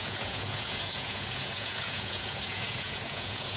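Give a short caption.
Carrot and potato chunks sizzling steadily in hot oil in a stainless steel wok as they are stirred with a spatula.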